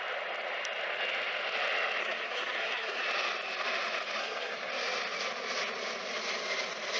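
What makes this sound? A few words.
jet airliner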